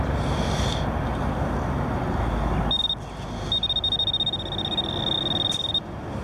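Metal-detecting pinpointer held in a dug hole, sounding its high, rapidly pulsing alert tone: a short beep about halfway through, then a run of about two seconds, the sign that it is picking up metal in the soil. Under it, a steady rumble of highway traffic.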